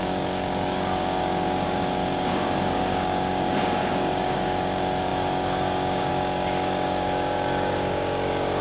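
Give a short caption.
Air compressor motor running steadily, with the hiss of a gravity-feed spray gun spraying paint onto a metal railing.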